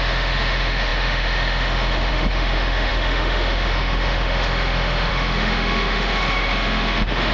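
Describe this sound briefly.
An engine idling steadily, an even low hum that holds without revving for the whole stretch.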